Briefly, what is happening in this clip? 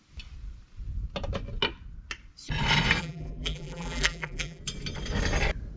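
A utensil scraping and clinking against a metal frying pan as food is stirred: a run of short strokes.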